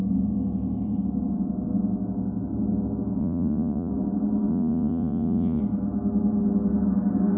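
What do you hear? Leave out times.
Large planetary gongs played continuously with padded mallets: a dense, sustained wash of overlapping low ringing tones with no distinct strikes.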